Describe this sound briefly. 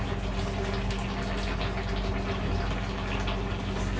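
Crab roast sizzling and bubbling in the pan as its gravy reduces, with scattered small pops over a steady low hum.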